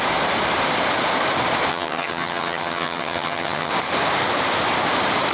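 Steady rush of water flowing through concrete trout-farm raceways, with a few faint clicks.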